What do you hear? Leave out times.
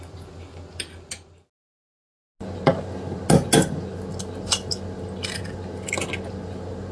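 A fork clinks lightly on a ceramic plate. After a short gap, eggs are knocked against the rim of a glass bowl, in two sharp double knocks, and cracked open.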